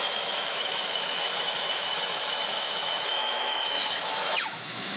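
Makita sliding miter saw with an 8-inch metal-cutting blade cutting through aluminum extrusion: a steady hiss of the blade in the metal with a high-pitched whine over it, easing off about four and a half seconds in and then cutting off.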